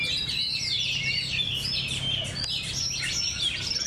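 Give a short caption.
Oriental magpie-robins (kacer) singing in competition: a dense, unbroken run of quick, varied whistled and chattering phrases from several birds overlapping.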